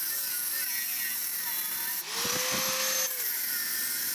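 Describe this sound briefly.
Electric angle grinder with a cutting disc cutting into a metal car wheel hub: a steady motor whine over the hiss of the disc grinding through metal. The motor note sinks as the disc bogs down in the cut.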